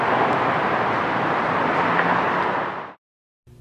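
Steady outdoor background noise, an even hiss with no distinct events. It cuts off abruptly to silence about three seconds in.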